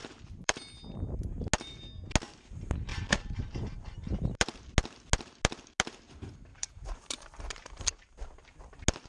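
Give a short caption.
Semi-automatic pistol fired in a fast string, single shots and quick pairs with short gaps between, as a competitor shoots a practical-shooting course.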